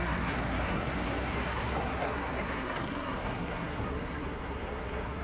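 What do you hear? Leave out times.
Steady road traffic at a city intersection, cars running through.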